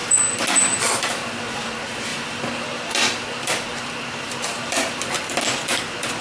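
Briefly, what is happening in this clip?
Flat plywood lamp-kit pieces being picked up, slid together and set down on a tabletop: scattered light wooden clacks and taps.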